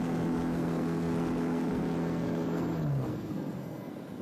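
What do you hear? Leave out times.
Small tiller outboard motor on a boat running steadily at speed.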